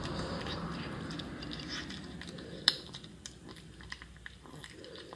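A young calico kitten eating dry kibble from a ceramic dish: faint, scattered crunches as it chews, with a sharper crunch about two and a half seconds in.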